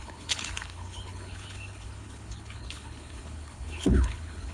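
Footsteps on the granite slabs of a stone bridge: a few light scuffs and one heavy footfall thump about four seconds in, with faint bird chirps in the background.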